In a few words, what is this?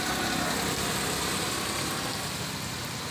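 rain and traffic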